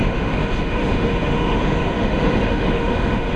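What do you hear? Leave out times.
Steady drone of a high-speed ferry under way, heard from its deck: a constant hum with several steady tones over a rushing noise.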